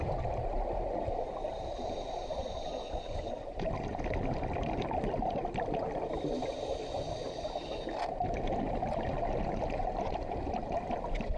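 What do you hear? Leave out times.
Scuba diver breathing through a regulator underwater.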